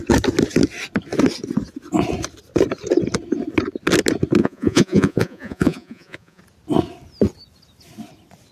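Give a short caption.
A plastic bag rustling and crinkling in a bucket of carp bait.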